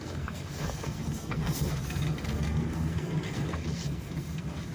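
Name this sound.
car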